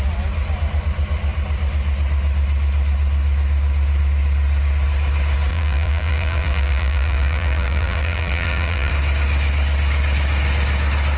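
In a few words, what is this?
diesel locomotive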